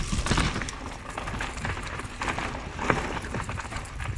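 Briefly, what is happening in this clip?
Wind buffeting the microphone over the rumble of mountain bike tyres rolling on a rocky dirt trail, with the bike rattling and knocking over bumps.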